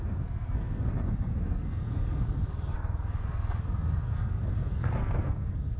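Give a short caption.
Motorcycle engine running steadily as the bike rides slowly along a road, a constant low rumble mixed with wind buffeting the microphone.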